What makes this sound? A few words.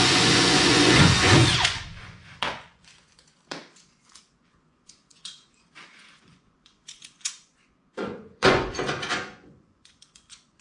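cordless drill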